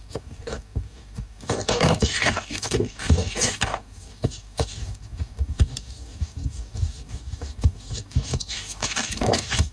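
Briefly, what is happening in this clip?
A plastic craft tool rubbing and pressing on card stock to set freshly glued paper pieces, with paper rustling and scattered small taps and knocks.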